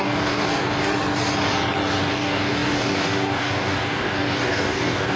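Steady drone of a helicopter overhead, an even engine hum with no change in pitch or level.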